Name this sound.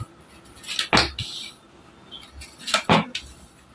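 playing cards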